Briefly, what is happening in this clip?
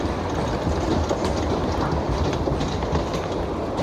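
Maxwell Waltzer running at speed, heard from inside a spinning car: a steady heavy rumble of the cars rolling round the track, with a light clatter.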